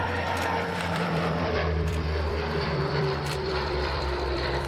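NAMC YS-11 twin-turboprop's Rolls-Royce Dart engines and propellers droning as the aircraft flies past, the engine tone sliding slowly down in pitch.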